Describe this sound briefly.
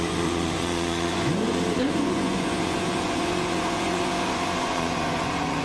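Lamborghini Veneno's 6.5-litre V12 idling steadily just after start-up.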